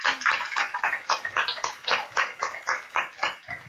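Applause from a small audience in a small room: many hands clapping irregularly, thinning out near the end.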